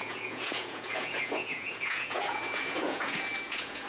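Scattered clicks, knocks and rustles of objects being handled and shifted, with a few brief high squeaks.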